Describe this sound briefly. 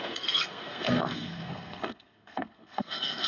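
Meat sizzling over a fire in a hinged wire grill basket.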